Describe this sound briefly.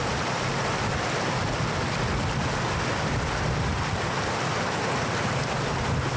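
Floodwater running fast over the road edge and through the grass, a steady rush of water.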